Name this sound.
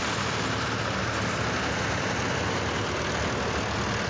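tractor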